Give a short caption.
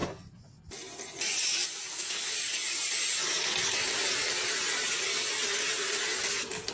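Marinated chicken wings frying in hot oil in a pan.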